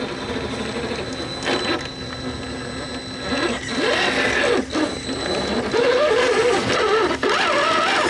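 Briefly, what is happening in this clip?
Electric motor and gearbox of an RC scale crawler truck whining, the pitch wavering with the throttle.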